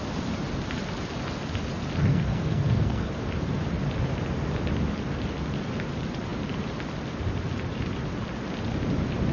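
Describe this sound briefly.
Steady rain with thunder rolling in several long, deep swells.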